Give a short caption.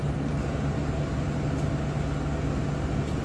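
Steady low mechanical hum with a faint steady tone above it, broken by a few faint light clicks.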